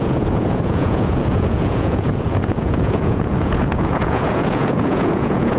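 Strong wind blowing straight onto the microphone: a loud, steady rumble of wind noise.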